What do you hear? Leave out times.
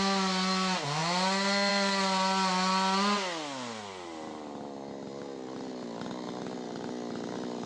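Vulcan VSL550 55 cc two-stroke chainsaw running.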